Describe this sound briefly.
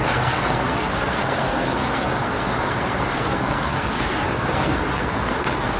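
Chalkboard eraser scrubbing chalk off a blackboard, a steady run of rubbing strokes.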